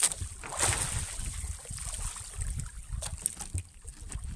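Fishing net with plastic floats being paid out over the side of a small boat: scattered light knocks and clicks of floats and net, with a short rush about a second in. Under it runs a low steady rumble.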